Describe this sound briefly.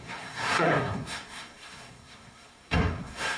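Wooden base panel being forced into place in a workbench cabinet: wood rubbing on wood.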